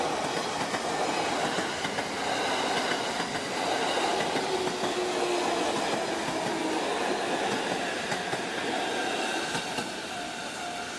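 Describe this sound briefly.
JR East E233 series electric commuter train running past close by, its wheels clattering over the rail joints.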